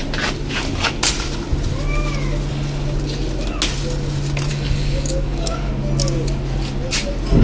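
A cat meows once about two seconds in, a short rising-and-falling call, and more faintly again later. Around it are leaf rustling and a few sharp snaps as small chili peppers are picked off the plants, with a thump near the end.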